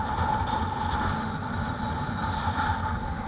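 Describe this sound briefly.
E-bike in motion on the road: a steady high whine over wind and tyre rumble.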